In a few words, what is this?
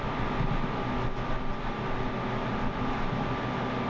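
machine drone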